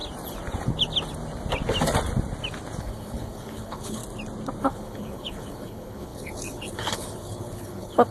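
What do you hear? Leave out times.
Isa Brown hens clucking and giving short high peeps now and then. Scattered knocks and rustles come from the birds being handled.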